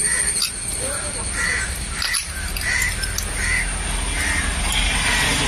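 Crows cawing again and again, a short call every half second to a second, over a steady low rumble that grows louder in the last couple of seconds. A couple of sharp clicks come about a second and two seconds in.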